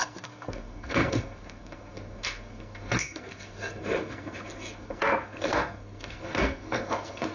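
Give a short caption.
Irregular clicks, taps and clatter of a screwdriver, screws and the sheet-metal and plastic parts of a DVD player being taken apart by hand.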